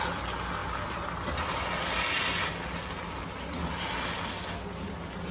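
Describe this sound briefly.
Rice noodles and shredded cabbage being stir-fried in a nonstick pan, tossed with a slotted spatula and a fork.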